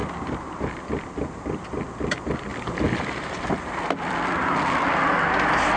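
Car running noise from a dashcam, with soft low thumps about four a second for the first few seconds and a sharp click about four seconds in. After that a rush of road and engine noise grows louder.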